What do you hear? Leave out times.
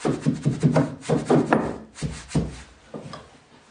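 Pine clamp bars knocking and rubbing against wood and threaded steel rods as they are slid into place over a glued-up panel: a run of rapid knocks and scrapes, a lull.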